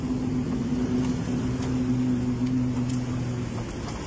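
A motor vehicle engine running with a steady low hum for about four seconds, over a constant rushing background of traffic noise; the hum stops near the end.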